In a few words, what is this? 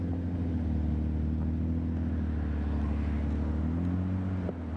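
engine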